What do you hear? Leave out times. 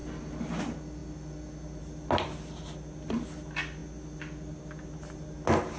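Plastic deodorant sticks set down one after another on a hard countertop: a series of sharp knocks.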